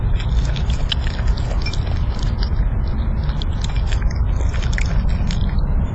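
A raccoon chewing and crunching chicken scraps from a ceramic bowl, a run of small irregular clicks, over a steady low hum.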